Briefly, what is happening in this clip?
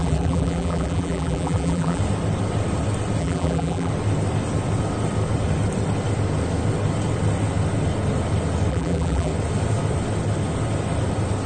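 Steady background hiss with a low hum, unchanging throughout, and no distinct sounds from the surgery.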